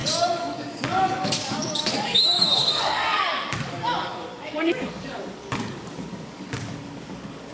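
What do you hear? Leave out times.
Basketball being dribbled and bounced on a hardwood gym floor, with players and spectators shouting and calling out throughout, echoing in a large gym.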